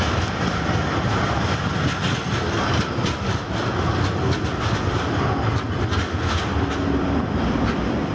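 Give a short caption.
Prague trams, Škoda 15T and Tatra T3 cars, rumbling along street rails as they pass, with steel wheels running on the track.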